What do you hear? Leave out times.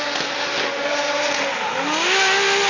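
Drift cars sliding sideways in a tandem run, engines at high revs over the hiss and squeal of spinning tyres.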